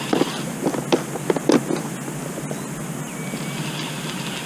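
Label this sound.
fishing tackle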